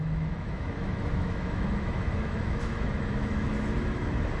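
Hokuriku Shinkansen train heard from inside the carriage as it pulls out of a station and picks up speed. A whine rises in pitch as it accelerates, over a steady rumble from the running gear.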